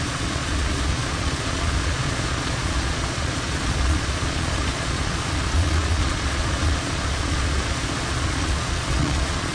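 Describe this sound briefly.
Kimchi and ham sizzling in butter in a frying pan over high heat: a steady, even hiss with a low hum underneath.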